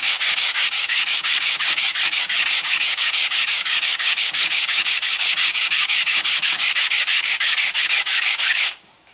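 Edge of an acrylic sheet being wet-sanded by hand on water-wetted P400 wet-and-dry abrasive paper on a flat board: a fast, even back-and-forth scratching at about five or six strokes a second. It stops abruptly about eight and a half seconds in as the piece is lifted off the paper.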